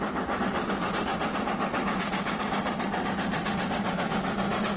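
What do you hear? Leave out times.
Steam locomotive 7828 'Odney Manor', a two-cylinder 'Manor' class 4-6-0, approaching with a train, its rapid exhaust beats growing louder.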